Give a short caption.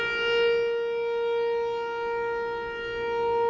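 A steady, unwavering tone with a row of overtones, like a held horn note, running all the way through: a fault on the recording that the angler calls insane.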